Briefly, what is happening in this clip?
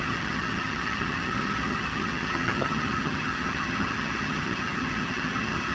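Rheem rooftop gas heating unit starting a heat call.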